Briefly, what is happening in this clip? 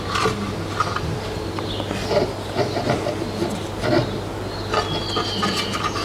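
Hands working the plastic cover onto a car door lock housing: irregular small plastic clicks, taps and handling sounds. Short chirps, like a small bird's, are heard now and then behind them.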